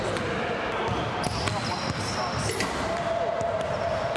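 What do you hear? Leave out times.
A basketball bouncing on a hardwood gym floor during dunk attempts, with people's voices talking indistinctly.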